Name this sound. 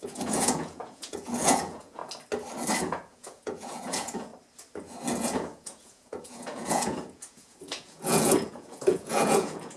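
drawknife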